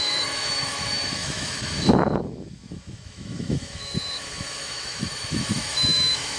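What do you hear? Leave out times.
Electric KDS Innova 550 RC helicopter in flight, its motor and rotor whine growing louder as it comes close.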